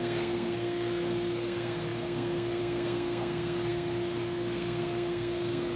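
A steady, even hum at one pitch over a constant hiss, with a few faint short chirps above it.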